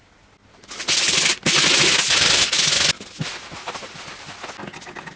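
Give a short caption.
Cloth rubbing and wiping across a bare aluminium plate.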